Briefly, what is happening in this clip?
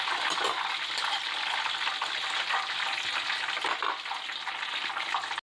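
Hot oil sizzling steadily in a frying pan, with a few sharp taps.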